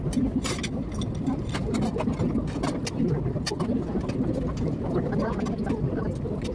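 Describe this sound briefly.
Steady low room noise with many small, sharp clicks and crackles throughout, from fingers working rice on a paper plate close by.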